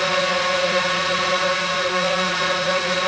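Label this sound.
drone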